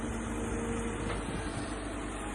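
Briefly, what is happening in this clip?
Caterpillar hydraulic excavator's diesel engine running steadily under load as the bucket pushes through brush. Many sharp cracks and snaps, scattered throughout, as branches and brush break.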